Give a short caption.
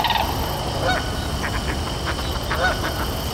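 Sandhill cranes calling.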